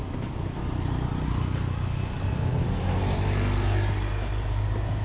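Wind buffeting and road rumble on an action camera riding on a road bicycle, a steady low rumble that swells louder about three seconds in.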